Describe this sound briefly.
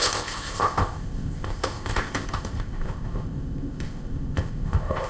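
Trading-card boxes and packaging being opened and handled by hand.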